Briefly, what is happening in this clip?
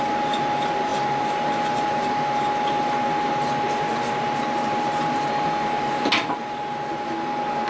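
Steady machine whine and hiss from the milling machine running.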